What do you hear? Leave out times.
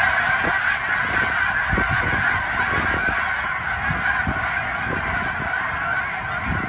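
A large flock of wild geese flying overhead, honking in a dense, continuous chorus of many overlapping calls that slowly fades. Irregular low bumps sit underneath.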